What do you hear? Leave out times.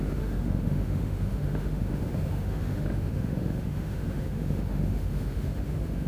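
Domestic cat purring close up: a continuous low, rough rumble.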